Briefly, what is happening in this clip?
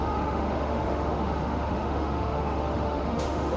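MTR M-Train subway car running, heard from inside the carriage.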